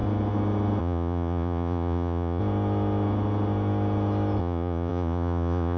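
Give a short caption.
Small countertop ultrasonic cleaner running: a steady low hum with a row of fainter higher tones above it.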